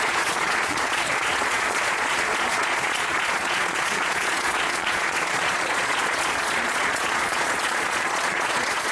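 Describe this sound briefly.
Audience applauding in a hall.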